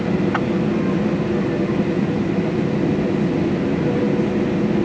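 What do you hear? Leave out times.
Steady jet-airliner cabin noise on the ground before takeoff: engines at idle and the air-conditioning hum, heard from inside the cabin.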